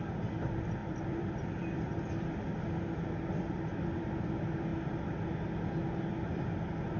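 Siemens VAL 208 rubber-tyred automated metro running at steady speed, heard from inside the car: an even rumble with a constant motor hum.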